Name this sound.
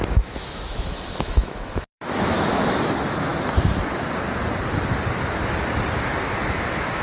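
ocean surf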